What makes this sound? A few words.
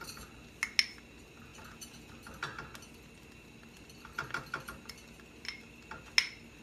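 dishes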